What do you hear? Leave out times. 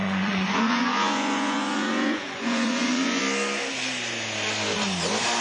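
Rally car engine revving hard at full throttle, its pitch climbing and dropping again and again as it shifts gears and lifts for corners.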